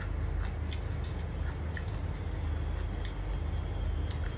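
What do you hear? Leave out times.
A person eating rice and fried omelette by hand: chewing with scattered small wet clicks and smacks, over a steady low hum.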